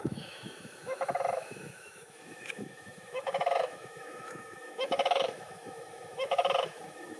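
Sandhill crane calling: a series of short, rolling, rattled calls, about one every second and a half.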